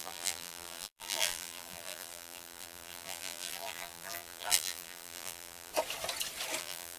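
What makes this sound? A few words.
water splashing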